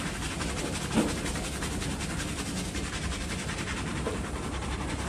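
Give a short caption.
Hands scrubbing a head of thick shampoo lather: a steady wet, squishing rub of fingers working foam through hair, with a few brief taps.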